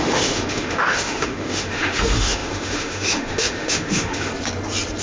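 Spatula scraping powdered sugar and lemon zest down the inside walls of a Thermomix stainless-steel mixing bowl: a few soft, irregular scrapes, one louder about two seconds in.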